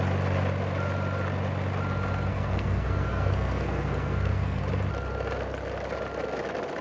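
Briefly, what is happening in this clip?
Truck engine sound running steadily with a noisy rumble.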